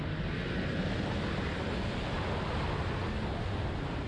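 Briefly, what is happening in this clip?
Snowmobile running along a groomed trail at speed, its engine note wavering up and down over a steady rush of noise.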